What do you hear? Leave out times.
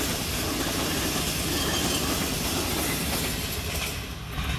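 Passenger coaches of a CRRC Tangshan-built express rushing past close by at high speed: a steady loud rumble with wheels clattering over the rail joints.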